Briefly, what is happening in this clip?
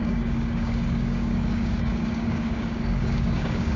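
Inside a moving Scania OmniCity double-deck bus: a steady engine drone and low road rumble, with scattered light clicks and knocks from the cabin as the bus rides over rough road.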